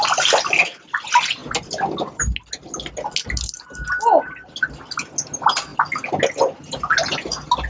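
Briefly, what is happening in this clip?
Marina water splashing and dripping in small, irregular splashes.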